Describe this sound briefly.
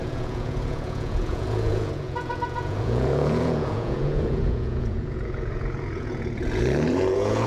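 Modified cars accelerating away one after another, engines revving hard up and down through the gears. First comes a Ford Ka with a swapped Volkswagen GTI turbo engine and DSG gearbox, tuned to make exhaust pops, with a burst of short crackles as its revving dies away.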